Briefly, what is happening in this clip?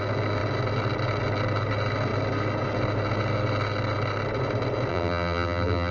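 Rotax 912 engine and propeller of a Foxbat A22LS light aircraft droning steadily in cruise, heard inside the cockpit.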